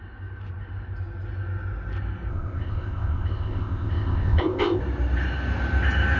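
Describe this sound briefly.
MARC commuter train pulling in and slowing past the platform.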